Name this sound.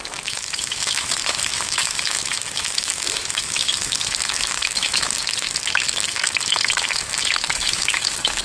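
frying fish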